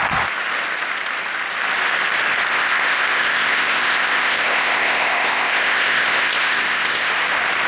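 A large audience applauding, a dense, even clatter of many hands clapping that swells a little about two seconds in.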